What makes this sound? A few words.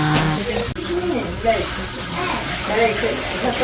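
voice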